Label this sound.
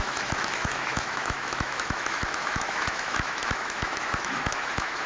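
applause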